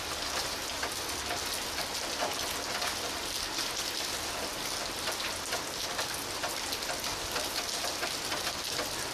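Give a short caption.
Steady rain falling on wet pavement and puddles: a dense patter of many small drops.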